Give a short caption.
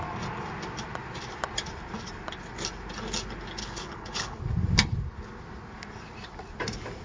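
Irregular small metallic clicks and taps as a bolt, washer and nut are worked by hand into an aluminium solar-panel mounting bracket on a roof rail.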